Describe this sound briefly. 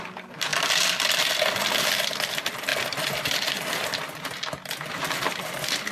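Dry Rice Chex cereal poured from its box into a measuring cup: a dense rattle of small pieces.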